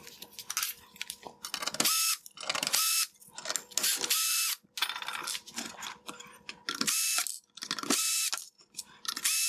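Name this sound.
cordless drill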